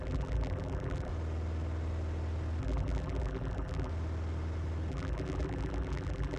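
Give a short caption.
A Citabria's propeller engine running steadily, heard inside the cockpit.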